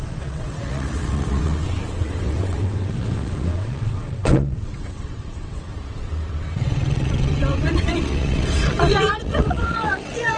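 A car's engine and road noise heard from inside the cabin while driving in traffic, a steady low drone, with one sharp click about four and a half seconds in. A voice comes in near the end.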